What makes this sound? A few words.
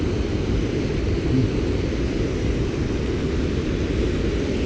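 waterfall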